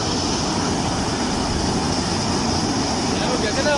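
Muddy canal water rushing steadily over a concrete weir and churning below it. A voice comes in near the end.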